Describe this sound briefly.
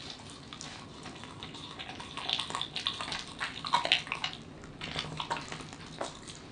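Welsh corgi licking and chewing a raw poultry leg.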